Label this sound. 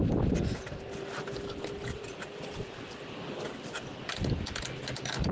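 wrench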